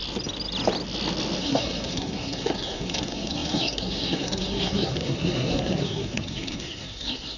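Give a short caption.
Small birds chirping and twittering throughout.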